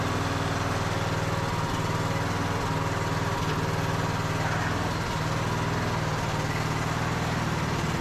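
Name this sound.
lawn tractor engine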